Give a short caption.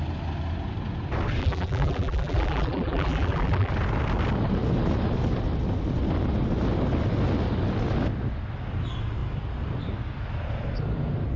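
Road traffic with heavy wind rumble on the microphone during a ride through city traffic.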